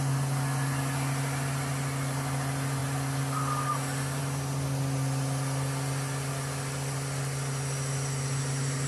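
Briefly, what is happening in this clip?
Mobile crane's diesel engine running with a steady low drone, heard from inside the operator's cab.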